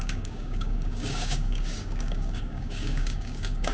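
Fried chicken being torn apart by hand and chewed, with small scattered crackles of the crisp coating over a steady low background hum.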